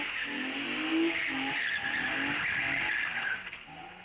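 Rear-wheel-drive Opel Omega doing donuts: its tyres screech continuously over an engine held at high revs in repeated pulses. The screech dies away about three and a half seconds in.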